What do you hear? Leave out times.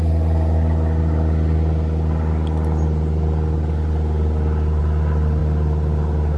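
A vehicle engine idling steadily, a low even hum that holds one speed throughout.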